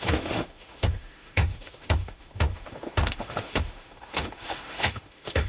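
Repeated knocking, about two sharp strikes a second, each with a dull thud beneath it, in an even rhythm.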